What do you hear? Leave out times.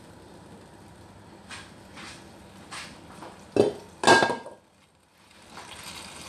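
Chicken stew with carrots and peas being scooped into a stainless pressure cooker on a lit gas burner: a utensil scrapes and clinks against the metal pot, with a few sharp clanks spread through. Stretches of sizzling come as food goes into the hot pot.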